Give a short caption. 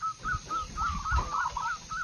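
Caged zebra doves cooing.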